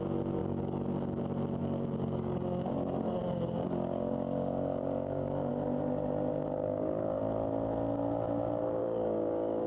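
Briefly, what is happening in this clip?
Ducati sportbike's V-twin engine heard from on board under hard riding, its revs repeatedly climbing and dropping with throttle and gear changes.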